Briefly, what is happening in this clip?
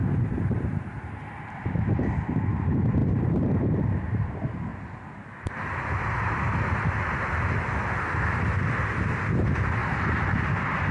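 Jet airliner passing low.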